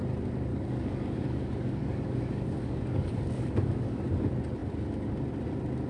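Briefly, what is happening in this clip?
Car engine and road noise heard from inside the cabin while creeping through slow traffic.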